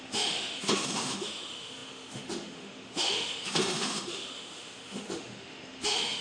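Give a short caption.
Stainless-steel blade-type carrot peeler running with a steady hum.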